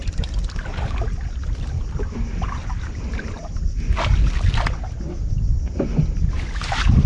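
Wet prawn net hauled by hand out of muddy shallow water, with scattered splashes and water dripping and sloshing off the mesh. Wind rumble on the microphone throughout, louder near the end.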